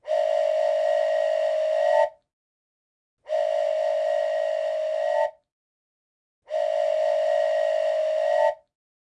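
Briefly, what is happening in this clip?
A short recorded clip looping in playback.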